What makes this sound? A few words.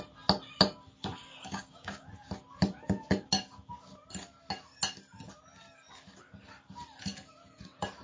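spoon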